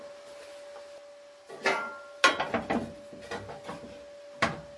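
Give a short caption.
Steel chassis repair section being knocked and slid into place in a car floor: irregular metal clunks and scrapes.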